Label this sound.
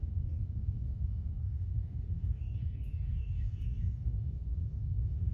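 wind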